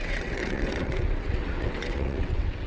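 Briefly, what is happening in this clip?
Wind buffeting the microphone over a steady rumble from riding along a rough trail, with scattered small knocks and rattles.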